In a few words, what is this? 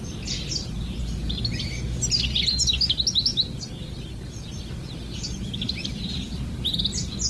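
goldfinch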